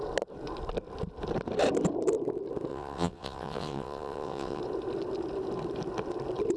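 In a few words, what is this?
underwater water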